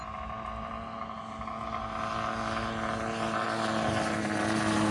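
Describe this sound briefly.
Radio-controlled aerobatic model airplane flying overhead, its motor and propeller droning with pitch gliding up and down through manoeuvres.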